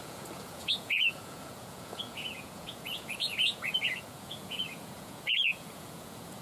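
Red-whiskered bulbuls calling: short, bright chirping notes scattered through, loudest as a pair about half a second in and again about five seconds in.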